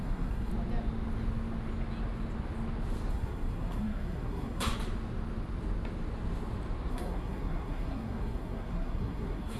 North Hsinchu Station, 新竹市東區 - walking in the Station
walking in the Station